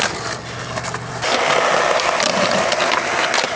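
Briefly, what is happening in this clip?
Skateboard wheels rolling on concrete, with the trucks grinding along a concrete ledge and sharp clacks from pops and landings.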